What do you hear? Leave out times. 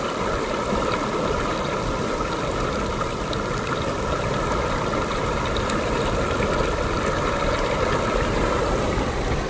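Swollen, flood-high stream rushing and churning through a fish ladder below a weir: a steady wash of white water.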